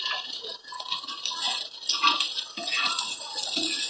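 Oil sizzling steadily around halved boiled eggs frying in a flat pan, with light scrapes and taps of a spatula moving them about.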